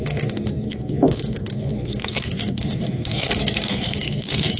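Plastic shrink-wrap seal being torn and peeled off a plastic toy capsule, with irregular crinkling and crackling.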